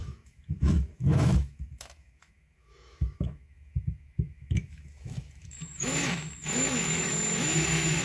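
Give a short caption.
Cordless drill drilling out a lead plug in a Weber IDA carburetor body, in short runs.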